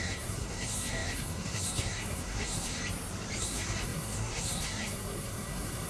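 An insect chirping in a quick, even rhythm, a few chirps a second, stopping about four and a half seconds in, over a low steady rumble.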